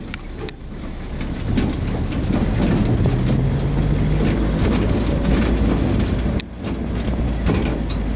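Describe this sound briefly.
Off-road vehicle's engine running as it drives over a rough, rutted dirt track, with frequent knocks and rattles from the bumps.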